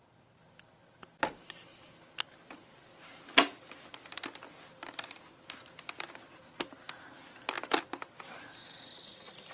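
A string of irregular sharp clicks and knocks from a glazed door being handled, the loudest knock about three seconds in.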